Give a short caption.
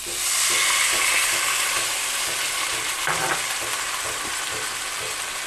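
Potatoes and masala sizzling in a hot non-stick pan while a wooden spatula stirs them.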